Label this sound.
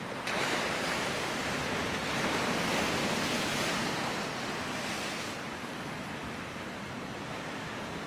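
ocean waves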